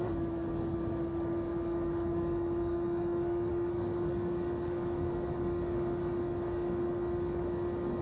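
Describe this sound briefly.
Sport motorcycle engine holding a steady drone at highway cruising speed under heavy wind rush.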